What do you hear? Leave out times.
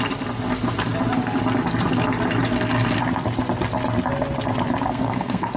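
Water at a rolling boil in a saucepan of egg noodles, a steady bubbling crackle.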